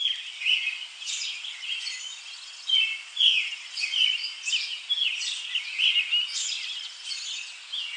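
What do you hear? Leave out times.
Birds chirping.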